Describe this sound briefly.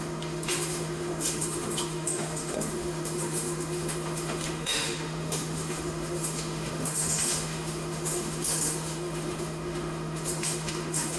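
Close-up eating sounds: chewing, lip smacking and mouth noises from eating shrimp and french fries, with scattered short clicks of plates or utensils, over a steady low electrical hum.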